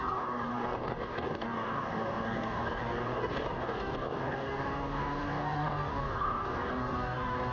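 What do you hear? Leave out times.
Racing kart engine heard from on board at full race pace: its revs climb steadily along each straight and drop sharply when the driver lifts for a corner, several times over.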